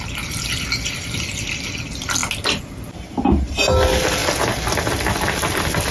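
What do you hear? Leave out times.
Chicken drumsticks and nagaimo simmering in an enamelled cast-iron pot.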